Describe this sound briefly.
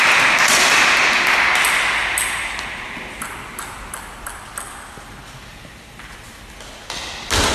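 Table tennis rally.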